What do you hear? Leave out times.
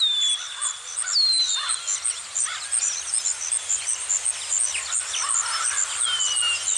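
Nature ambience fading in: crickets chirping in a steady, fast, high-pitched rhythm, with a bird giving several short whistles that slide downward in pitch.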